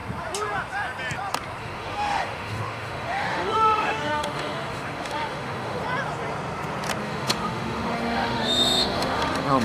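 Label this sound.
shouting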